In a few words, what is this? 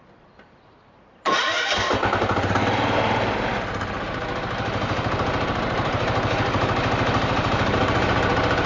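small engine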